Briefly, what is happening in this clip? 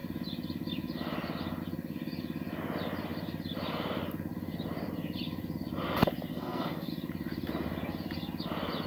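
Outdoor background of a steady low hum with faint short chirp-like sounds, broken by a few single sharp clicks.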